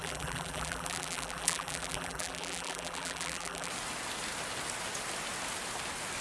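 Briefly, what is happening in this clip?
Steady rain: a continuous, even patter of falling rain, with a couple of sharp single ticks.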